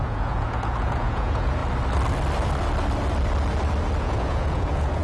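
A minivan driving along a dirt track: a steady low engine rumble with tyre noise on the loose surface, growing a little louder and brighter about two seconds in.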